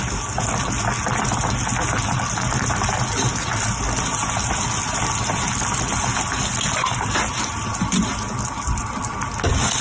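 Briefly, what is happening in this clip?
A pot of spicy zucchini and pork stew bubbling steadily at a boil, with a few short sharp knocks.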